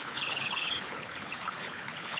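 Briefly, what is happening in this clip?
Water rushing in slow swells, like surf or a stream, with many short, high bird chirps and calls over it throughout.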